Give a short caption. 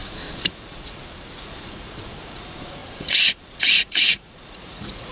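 Power drill driving long screws through a brass door hinge into wood.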